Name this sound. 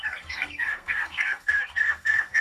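chicken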